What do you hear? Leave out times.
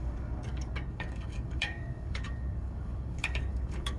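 Scattered sharp metallic clicks and taps of pliers working at a cotter pin on a truck's drum-brake shoe assembly, at irregular intervals over a steady low rumble.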